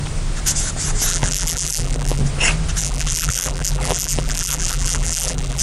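Whiteboard marker writing on a whiteboard: a run of faint, quick scratching strokes as words are written out.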